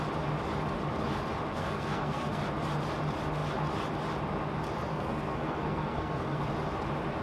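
A steady low hum and hiss, with a few faint rubbing strokes of a foam brush spreading Mod Podge sealer over the diamond painting's resin drills.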